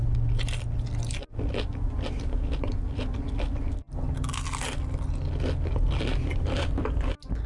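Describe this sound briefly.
Close-miked mukbang eating.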